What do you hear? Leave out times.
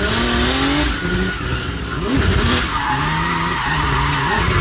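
650 hp turbocharged BMW E46 M3 heard from inside its stripped cabin while drifting: the engine revs up and down over and over between throttle stabs, over a steady tyre squeal and skid from the smoking rear tyres, with a few sharp bangs.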